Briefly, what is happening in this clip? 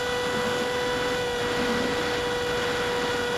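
Electric motor and propeller of an AXN Floater Jet RC plane in flight, recorded onboard: a steady, high whine under a rush of wind noise.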